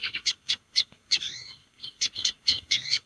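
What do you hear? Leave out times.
Bird-trapping lure track of olive-backed tailorbird (prenjak lumut) calls combined with mangrove whistler and sunbird calls: loud, rapid strings of sharp, repeated chirping notes, the tailorbird calls sounding agitated as if the bird were caught.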